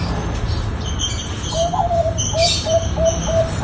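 Zebra dove (perkutut) cooing: a rapid run of short, even notes, about four a second, starting a little under halfway through. High bird chirps sound over it.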